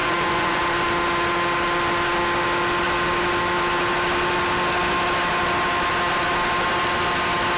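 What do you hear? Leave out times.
Go-Ped GSR25 scooter's small two-stroke engine, fitted with a new exhaust pipe, running hard at a steady high pitch under held throttle.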